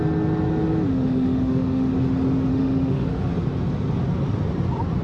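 Porsche 911 Turbo S heard from inside the cabin at speed. The twin-turbo flat-six's steady engine note steps down in pitch about a second in, then fades under constant tyre and wind noise.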